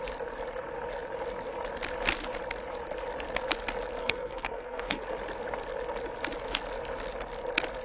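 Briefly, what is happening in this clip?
Mountain bike rolling over a dirt forest trail, heard from a handlebar-mounted camera: a steady hum of tyres and drivetrain with frequent sharp clicks and rattles as the bike jolts over bumps.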